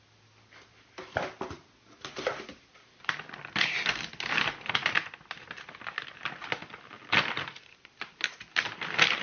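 Large plastic cat-food bag crinkling and crackling as hands grip it and work its top open. It starts about one and a half seconds in with a few knocks, then goes on as a dense, irregular rustle.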